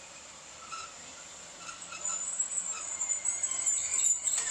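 Class 156 Sprinter diesel multiple unit pulling away and running close past, its diesel engine running low under a high, steady squeal from the wheels that grows loud from about two seconds in.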